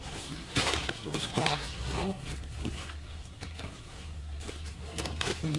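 Cardboard boxes being handled: a small box lifted out of a larger shipping box, with repeated scraping, rubbing and light knocks of cardboard against cardboard.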